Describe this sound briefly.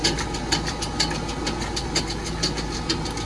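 Tractor engine running steadily, heard from inside the cab, with a fast clicking rattle throughout.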